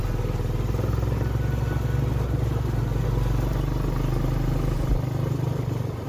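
Manco Deuce go-kart's small engine running steadily and strong.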